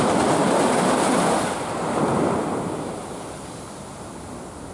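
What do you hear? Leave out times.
Surf on a sandy beach.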